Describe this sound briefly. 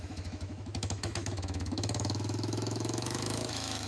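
Royal Enfield Bullet Standard 350 single-cylinder engine running loud with its silencer removed, exhausting through a bare C-bend pipe. It is revved up and down several times, the exhaust beats quickening and slowing between throttle blips.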